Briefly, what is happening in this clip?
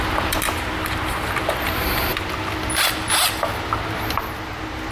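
Cordless power driver running in valve cover bolts: a dozen or so short spins in quick succession, each winding up and dropping off.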